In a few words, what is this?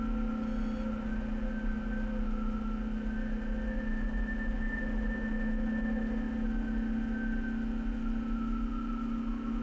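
hum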